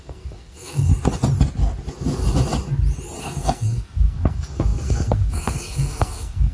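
Handling noise: scratchy rubbing with many light clicks and knocks as the plastic bumper and phone are moved about, starting about half a second in.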